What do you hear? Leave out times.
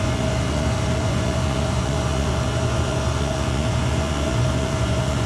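Inside a city bus: engine and road rumble with a steady high-pitched whine over it, one of the bus's weird noises.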